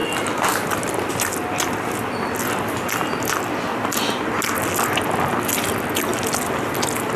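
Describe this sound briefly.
A person chewing a mouthful of rice and curry, with many small wet mouth clicks and smacks at irregular intervals.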